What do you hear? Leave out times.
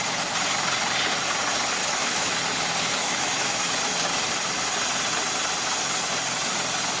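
Vintage Austrian post bus's engine running as the bus moves off and drives slowly by.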